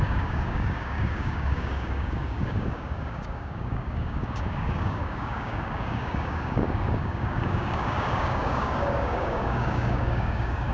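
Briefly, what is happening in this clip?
Steady road traffic noise, cars passing on a multi-lane road, swelling louder a few times as vehicles go by.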